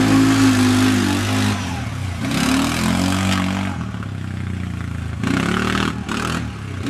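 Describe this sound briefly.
Quad (ATV) engine revving up and down over and over as the throttle is worked, its pitch rising and falling, easing off briefly a couple of times.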